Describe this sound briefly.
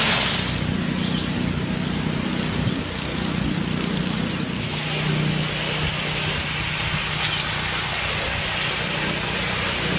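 Water pouring over a weir between concrete fish-hatchery raceways.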